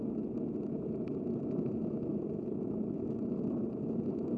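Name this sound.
bicycle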